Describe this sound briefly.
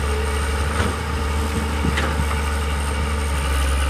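Diesel hydraulic excavators working: a steady engine drone with a high whine that slowly rises and falls, and a few sharp knocks as the bucket works the earth.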